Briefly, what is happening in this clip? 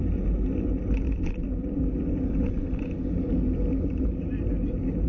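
Steady wind noise and road-tyre rumble on the microphone of a camera moving along with road bicycles.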